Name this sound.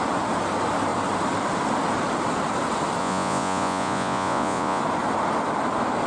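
road traffic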